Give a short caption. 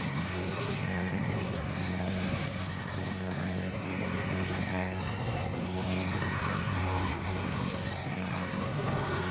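Mahindra tractor's diesel engine running steadily with an even, low hum while the tractor pulls a rotavator through the field.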